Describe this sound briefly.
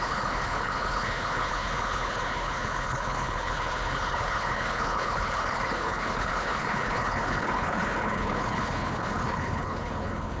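Caterpillar D6R crawler dozer's six-cylinder diesel engine idling steadily, a continuous low hum with a faint whine.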